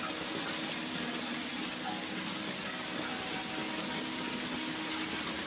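Hailstones and heavy rain falling on tiled roofs and paving: a dense, steady hiss.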